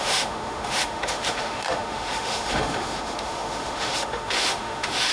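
Stiff-bristled hand brush swept over a rough, weathered pine slab in several short, scratchy strokes, with one sharp knock a little past one and a half seconds in.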